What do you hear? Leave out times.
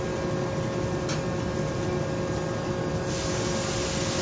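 Steady roar of a hawker-stall wok burner with a steady fan hum, under a wok of frying noodles and bean sprouts.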